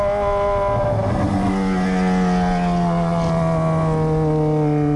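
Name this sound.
motorcycle exhaust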